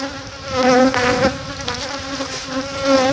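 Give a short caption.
Honeybees buzzing around an opened hive, bees passing close so the buzz wavers up and down in pitch, with scattered sharp knocks as the hive's frames are worked loose.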